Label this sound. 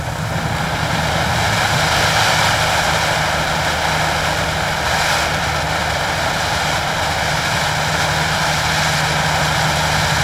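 firework fountain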